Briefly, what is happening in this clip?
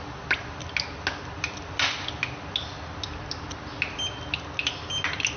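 Cooking oil heating in a nonstick frying pan, crackling and spitting with irregular sharp pops, which the cook takes to mean the oil is not yet hot enough for frying.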